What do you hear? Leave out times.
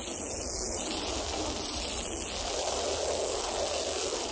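Rubber truck-bed mat being scrubbed, soapy, in quick repeated rubbing strokes.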